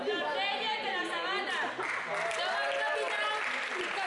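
Several voices talking and calling over one another, loud throughout, echoing in a large sports hall.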